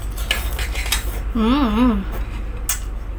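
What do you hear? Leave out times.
Instant noodles being slurped from a cooking pot, with a metal fork clicking and scraping against the pot.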